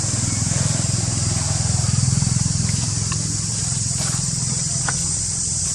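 Steady high-pitched insect drone over a low, steady rumble, with a few faint clicks about three to five seconds in.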